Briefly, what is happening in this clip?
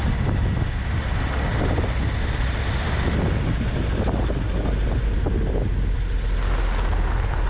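Suzuki Vitara driving along at low speed: a steady low rumble of engine and tyres, with wind buffeting the microphone over it.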